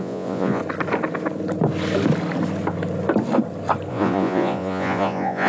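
Irregular wooden knocks and thumps of boots and a long pole on a wooden punt as a man steps aboard and handles the pole, with some water movement.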